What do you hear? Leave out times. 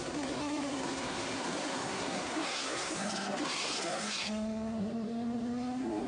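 A drag-racing Fox-body Mustang.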